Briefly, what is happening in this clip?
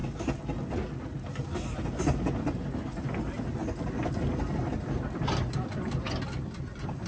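J&H McLaren steam traction engine running and moving off while towing a trailer, with a steady, rapid mechanical clatter.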